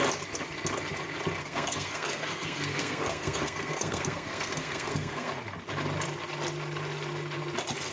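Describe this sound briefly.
Electric stick blender running in a plastic bucket of lye soap batter, a steady motor hum under a wet churning noise as it emulsifies the mix.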